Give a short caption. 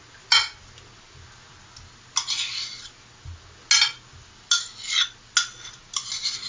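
A utensil scraping and clinking against a dish as sauce is spread over cauliflower florets: a series of sharp clinks with short scrapes between them.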